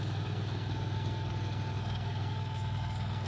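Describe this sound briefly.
Small vintage crawler tractor's engine running steadily under load as it tows a reaper-binder cutting wheat.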